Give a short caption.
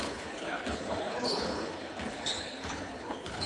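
Basketball being dribbled on a hardwood gym floor, with spectators talking and calling out, and short, high sneaker squeaks scattered throughout, all echoing in a large gymnasium.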